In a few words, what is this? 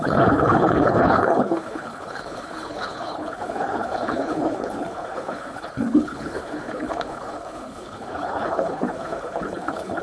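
scuba bubbles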